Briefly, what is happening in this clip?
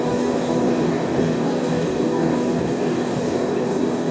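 Steady cabin noise inside an Airbus A321-231 in flight: the even drone of its IAE V2500 jet engines and rushing air, with a few constant hums running through it.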